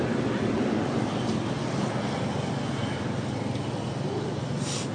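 Steady low rumble of a motor running in the distance, with a brief hiss near the end.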